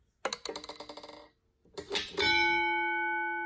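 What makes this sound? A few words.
fire alarm bell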